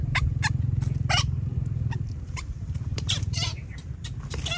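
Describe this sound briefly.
Baby macaques eating watermelon and moving about on a clay plant pot.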